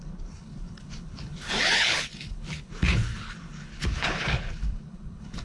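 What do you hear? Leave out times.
Nylon webbing straps being handled and pulled through plastic buckles: irregular rasping swishes of webbing sliding through hardware, with scattered clicks and a few sharp knocks of buckles and straps set down on a cutting mat.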